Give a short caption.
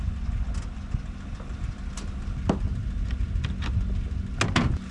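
Pickup truck engine running steadily, a low even hum.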